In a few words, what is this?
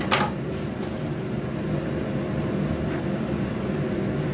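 kitchen hum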